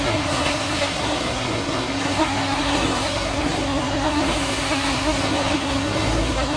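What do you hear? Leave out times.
Concrete pipe making machine running: a constant hum over dense mechanical noise, with a few sharp knocks.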